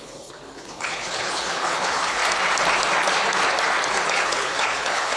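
Applause from the deputies in the parliamentary chamber, starting about a second in and then holding steady.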